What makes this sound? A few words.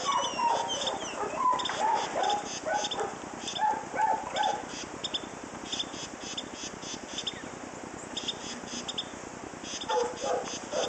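dog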